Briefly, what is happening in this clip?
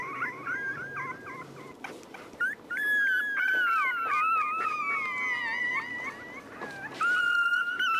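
Newborn Rottweiler puppy crying.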